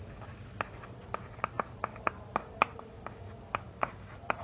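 Chalk writing on a chalkboard: an irregular series of sharp taps and short strokes as the letters are chalked on.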